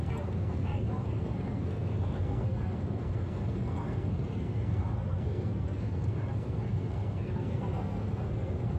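Airliner cabin noise on the runway: a loud, steady rumble from the engines and wheels, heard inside the cabin.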